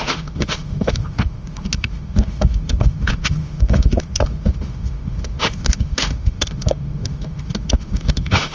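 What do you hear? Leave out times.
Irregular light clicks and taps with a few sharper knocks, from hand tool work on a plastic gas tank, over a low steady hum.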